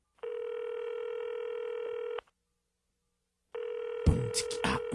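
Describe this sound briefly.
Touch-tone telephone dialing: seven quick keypad beeps.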